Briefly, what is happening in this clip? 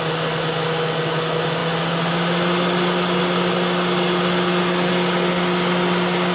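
500W air-cooled DC spindle motor running free, its whine rising in pitch in several steps and growing louder as its driver's speed knob is turned up to full output.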